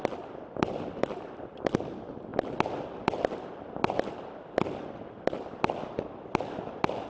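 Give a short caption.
A consumer fireworks battery firing shot after shot.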